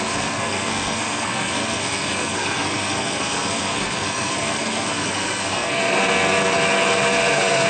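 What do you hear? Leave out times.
Pinnacle PD16 pillar drill running free with a wire wheel brush spinning in its chuck.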